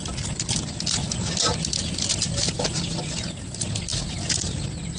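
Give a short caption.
Scattered small snaps, clicks and rustles of Malabar spinach leaves being plucked from their stems and dropped into a steel bowl.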